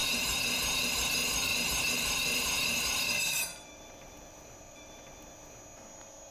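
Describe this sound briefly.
Bevel of a round slicer knife being ground on the ADEMS Slicer's spinning 125/100-grit diamond grinding wheel: a loud, steady, high-pitched grinding whine.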